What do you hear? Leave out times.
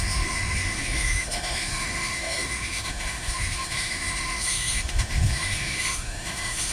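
Dremel rotary tool running with a steady high whine.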